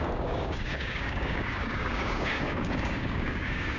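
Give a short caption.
Wind rushing over the microphone and knobby tyres rolling fast on hard-packed dirt during a mountain-bike descent, with scattered clicks and rattles from the full-suspension bike.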